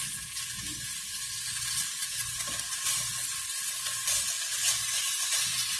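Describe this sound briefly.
Strips of bacon sizzling as they start to fry in a skillet, the sizzle growing louder as the pan heats, while tongs move the strips about.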